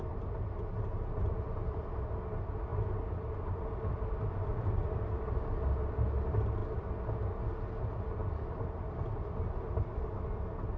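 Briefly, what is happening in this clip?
Steady tyre and road noise with a low rumble from a Tesla Model 3 Performance driving along a paved road, with no engine note since the car is electric.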